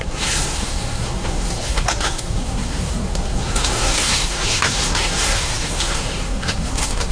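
Food frying in an oiled pan: a steady sizzling hiss with a few light clicks, as from a utensil against the pan.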